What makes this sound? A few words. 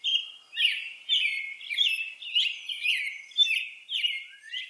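marker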